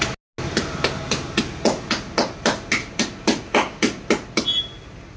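A wooden beater striking the wall of a wet clay pot in steady rhythmic blows, about four a second, as the pot is shaped. The blows stop shortly before the end.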